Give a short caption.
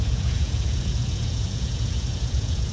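Garden ambience.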